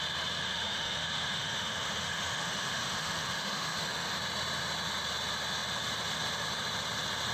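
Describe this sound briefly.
Fendt 939 Vario tractor's six-cylinder diesel engine running under load while it pulls a trailed cultivator through the soil.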